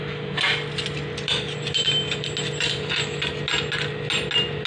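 Spoon clinking against a ceramic bowl while stirring rice with food colouring, a run of quick clinks starting about half a second in, some with a short ring. A steady low hum runs underneath.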